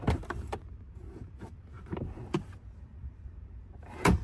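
Plastic clicks and knocks of a pickup's glove box latch and lid being handled, then one louder thump near the end.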